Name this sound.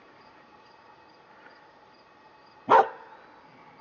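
dog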